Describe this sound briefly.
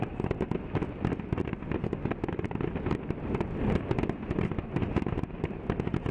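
Fireworks finale barrage: many aerial shells bursting in rapid succession, a dense, continuous run of bangs and crackle with no pauses.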